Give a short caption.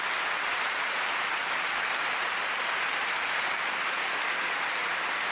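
Applause, continuous and even with no breaks.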